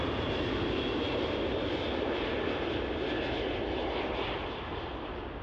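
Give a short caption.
Delta Airbus A330-300 on final approach passing close by: the rushing noise of its twin turbofan engines.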